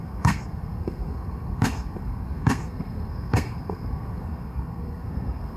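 Basketball dribbled on a hard outdoor court before a free throw: five bounces about a second apart, then the ball is held for the shot after about four seconds.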